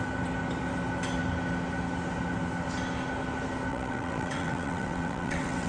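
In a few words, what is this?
machinery hum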